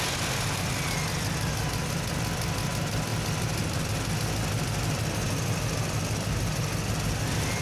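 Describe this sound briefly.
Engine running steadily with a low hum.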